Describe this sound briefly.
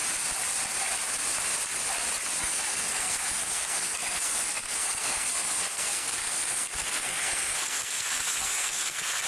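Mechanical weaving looms running, a loud, continuous clatter of rapid clicks and rattles with no pause.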